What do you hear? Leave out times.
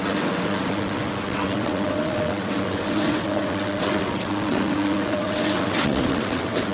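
Large hydraulic demolition excavator running steadily under load, with a held whine that wavers a little in pitch, and scattered cracks and knocks of material being broken.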